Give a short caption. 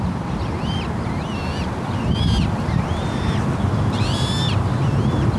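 Canada goose goslings peeping.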